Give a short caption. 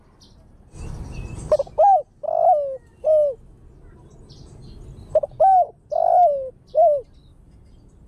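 Male spotted dove (tekukur) cooing its advertising call to draw a female.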